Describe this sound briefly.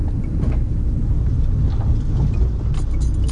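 Ford Fiesta moving slowly across a rough, muddy yard, heard from inside the cabin: a steady low engine and road rumble.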